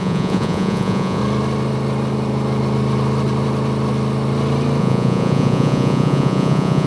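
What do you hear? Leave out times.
Yamaha MT-10's crossplane inline-four running through an Akrapovic exhaust, pulling up through the revs and holding them.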